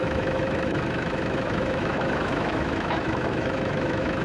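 Vehicle engine running steadily at low speed, with a few light knocks and rattles as the vehicle rolls over a rough, rutted dirt road.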